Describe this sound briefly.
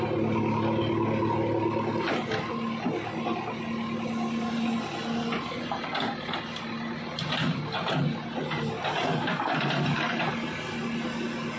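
JCB 3DX backhoe loader's diesel engine running steadily as the backhoe digs.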